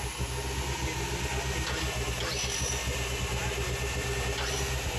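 Off-road 4x4 engine running with a steady low throb. Three sharp knocks are heard, two about two seconds in and one near the end.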